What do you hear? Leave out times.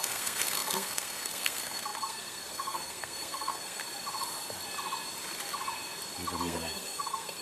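Outdoor forest ambience.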